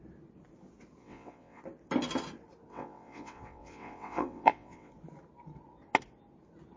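Hand digging in stony soil with a hoe and shovel: a short gritty scrape of the blade through gravelly earth about one and a half seconds in, then a few sharp clicks of metal on stone.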